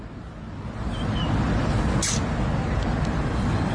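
Road traffic noise: a passing vehicle's engine and tyre noise swelling about a second in and then holding steady, with one brief sharp sound just past halfway.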